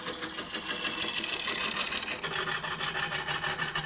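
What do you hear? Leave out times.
Wood lathe running with a tool cutting the spinning wood.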